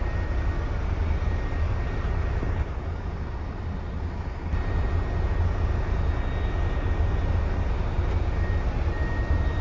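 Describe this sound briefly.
Hyundai 25-ton truck's diesel engine running steadily, heard from inside the cab, with a low rumble and a thin high whine.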